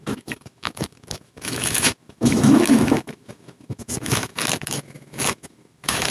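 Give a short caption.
Handling noise.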